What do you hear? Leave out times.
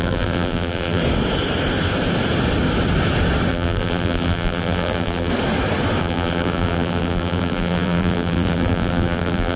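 Steady rumble and hiss of jet aircraft noise.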